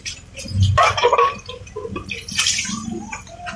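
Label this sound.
cooking pan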